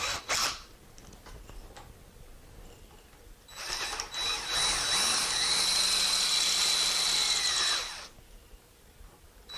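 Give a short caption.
Electric drill with a quarter-inch bit drilling out the rivets that hold a shift-linkage bushing.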